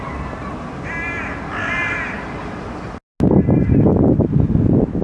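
A bird cawing twice, harsh and short, over a steady low street hum. After a brief cut in the sound, louder gusty wind noise buffets the microphone.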